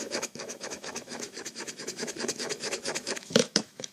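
A glitter marker's tip scratching rapidly back and forth over a seashell as it is coloured, about ten short strokes a second. Two louder strokes come near the end.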